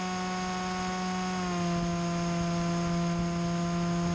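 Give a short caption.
Small propeller aircraft's motor droning steadily in flight.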